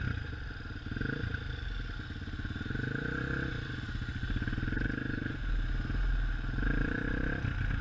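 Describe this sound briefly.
Honda CRF150F dirt bike's single-cylinder four-stroke engine running at low speed, the throttle opened and eased off again and again.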